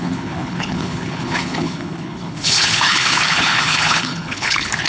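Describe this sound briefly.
Hands handling food with scattered small clicks and rustles.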